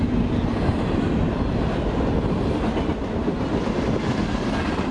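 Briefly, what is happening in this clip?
CSX ES44DC diesel locomotive's air horn blowing a chord at a grade crossing.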